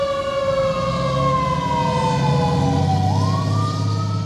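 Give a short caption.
Fire engine's sirens wailing as it responds.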